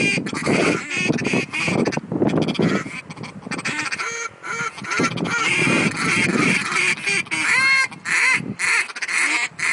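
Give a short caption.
Several hand-blown duck and goose calls sounding together in fast runs of quacks and honks.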